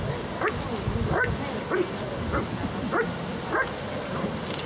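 German shepherd dog barking at a protection helper in a padded bite sleeve while guarding him: about seven short, sharp barks, spaced roughly half a second to a second apart.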